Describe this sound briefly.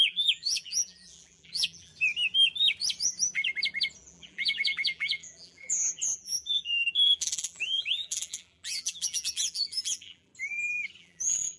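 Male hill blue flycatcher singing: a long, varied run of high whistled phrases and rapid trills, broken by brief pauses between phrases.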